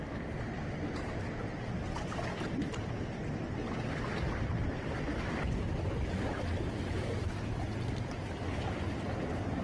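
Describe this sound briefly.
Sea water washing and sloshing among concrete tetrapods of a breakwater, with wind buffeting the microphone as a steady rushing noise.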